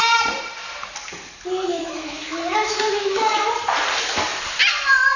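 Children's voices calling out and squealing, with pool water splashing around them; a lower wavering call runs through the middle.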